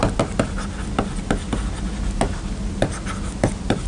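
A stylus tapping and scratching on a pen tablet as words are handwritten: a run of short, faint, irregular clicks.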